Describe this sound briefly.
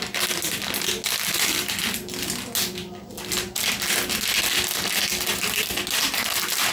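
White plastic packaging pouch crinkling and crackling in irregular rustles as it is handled and crumpled in the hands.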